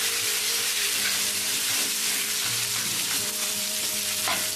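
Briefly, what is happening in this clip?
Minced meat and garlic sizzling in hot oil in a wok, with a metal spatula scraping and clicking against the pan as it is stirred.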